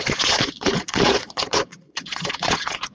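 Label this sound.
trading cards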